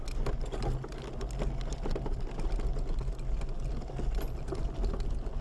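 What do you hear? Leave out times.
Mobility scooter's electric motor running steadily as it drives over a rough dirt track, with frequent clicks and rattles from bumps in the ground.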